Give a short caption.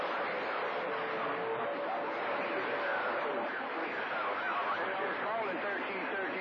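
CB radio receiving skip on channel 28: garbled, unintelligible voices under heavy static.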